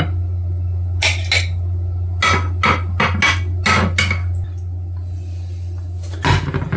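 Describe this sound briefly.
A metal serving spoon clinking and knocking against a dish and plate as stew is spooned out: about a dozen sharp knocks spread through.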